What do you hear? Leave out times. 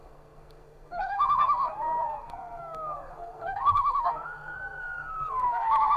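Several common loons calling.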